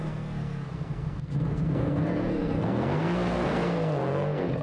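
Big-block 540-cubic-inch V8 in a Jaguar XJ6 accelerating hard: a steady low rumble swells about one and a half seconds in, and the engine note climbs and drops a few times before settling back to a steady rumble near the end.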